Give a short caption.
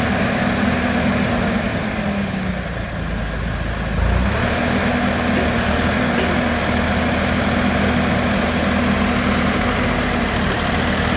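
JCB 67C-1 excavator's diesel engine running as the arm and bucket are worked.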